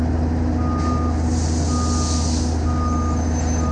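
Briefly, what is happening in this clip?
Diesel engine of a skid steer loader running steadily close up under load.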